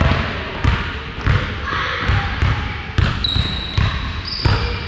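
Basketball being dribbled on a hardwood gym floor, about two bounces a second, echoing in the large hall. Two short high squeaks, sneaker soles on the floor, come in the second half.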